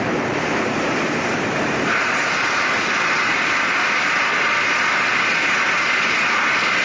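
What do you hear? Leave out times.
Steady background noise of shop machinery.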